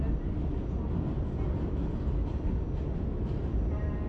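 New York City subway car running on track, heard from inside the car: a steady heavy rumble of wheels on rail with a few sharp clicks, and a faint whine near the end.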